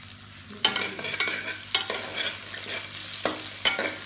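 Sliced onion, garlic and ginger sizzling in hot oil in a metal karahi. From about a second in they are stirred with a slotted metal spatula: the sizzle grows louder, with several sharp knocks and scrapes of the spatula against the pan.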